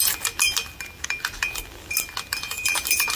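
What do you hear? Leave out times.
Wooden toothpicks on gloved fingertips tapping a large glass beer stein, each tick leaving the glass ringing at a high, steady pitch.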